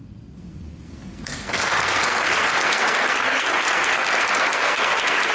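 Audience applauding, starting suddenly about one and a half seconds in after a brief hush and then continuing steadily.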